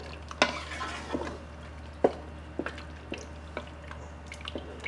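Wooden spoon stirring a milky sauce in a pot: wet liquid sounds with irregular soft knocks of the spoon against the pot.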